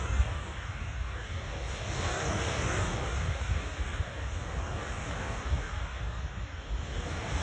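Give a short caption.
Lake Ontario waves breaking and washing on the shore.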